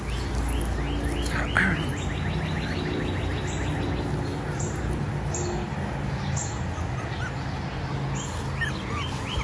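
Songbirds chirping, with a fast trill of evenly repeated high notes for a couple of seconds and another run near the end, over a steady low hum.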